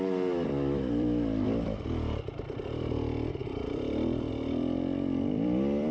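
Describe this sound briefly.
KTM 300 TPI two-stroke dirt bike engine under load on a steep trail climb, its pitch rising and falling with the throttle.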